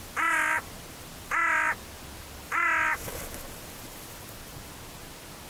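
Hooded crow giving three harsh caws, evenly spaced about a second apart.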